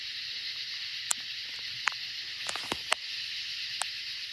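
Steady high-pitched hiss of a night insect chorus, with about six sharp pops from distant fireworks scattered through it.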